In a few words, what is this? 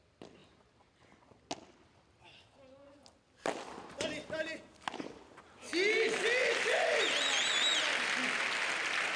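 padel rally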